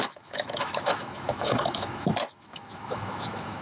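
Clips of a plastic engine air filter housing being snapped shut over a new air filter: a run of sharp clicks and rattles over about two and a half seconds, then only a faint steady background.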